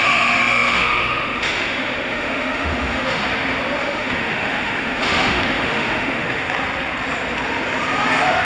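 Ice rink game ambience: a steady noisy hum under distant shouting and chatter of players and spectators, echoing in the arena. A sharp knock comes shortly after the start.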